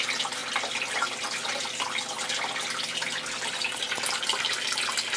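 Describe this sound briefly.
Water trickling and splashing in a dug sump pit while a submersible sump pump, switched on by its float, runs and pumps the pit down. A faint steady tone runs under the water noise.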